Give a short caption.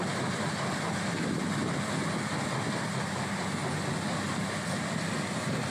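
Extec C10 mobile jaw crusher running and crushing concrete rubble: a steady heavy machine drone with irregular clattering and knocking of rubble through the jaw and onto the conveyor. A wheel loader runs alongside.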